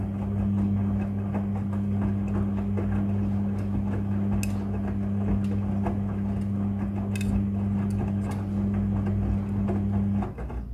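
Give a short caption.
Midea front-loading washing machine tumbling a wash load: a steady motor hum under the rustle and knocks of wet clothes turning in the drum.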